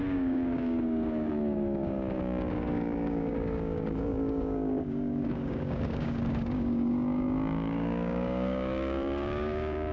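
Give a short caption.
Sport bike's inline-four engine heard from on board at track speed.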